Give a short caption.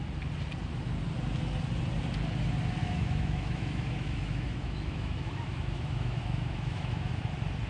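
Steady low rumble of wind buffeting the microphone.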